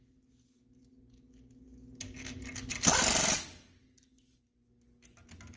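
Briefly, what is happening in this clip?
Cordless power driver on a long socket extension running bolts into the cast-iron drive plate of a Ranger gear pump, one bolt at a time.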